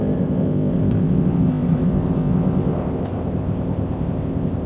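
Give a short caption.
Fire department air/rehab unit truck driving toward the camera without a siren: steady engine and road noise over passing traffic.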